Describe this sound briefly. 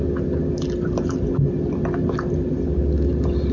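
A person chewing fries and barbecue turkey tips, with faint clicks and scrapes of a plastic fork in a foam takeout box.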